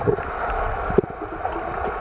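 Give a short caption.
Muffled underwater rushing and bubbling in a swimming pool as swimmers dive in and glide past.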